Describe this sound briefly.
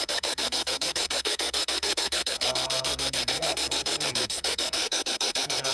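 A spirit box (ghost box) sweeping through radio stations: loud, rapid, choppy static with brief snatches of pitched, voice-like sound.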